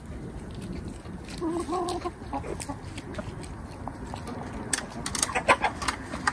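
Hens clucking while they forage, with one drawn-out hen call about one and a half seconds in. In the second half comes a run of sharp clicks and taps, the loudest sounds.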